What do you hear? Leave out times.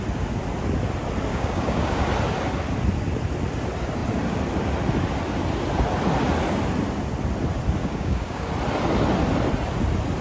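Gulf surf breaking on the beach.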